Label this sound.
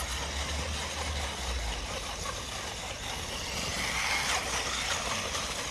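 rc car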